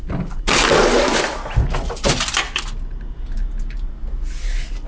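Handling noises: a loud rustle about a second in, a few sharp clicks around two seconds in, and a softer rustle near the end.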